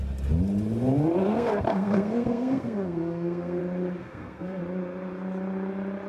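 Nissan GT-R's twin-turbo V6 accelerating hard away: the engine note climbs, breaks briefly at a gear change, climbs again, then drops at about three seconds to a steady drone as the car runs on down the road.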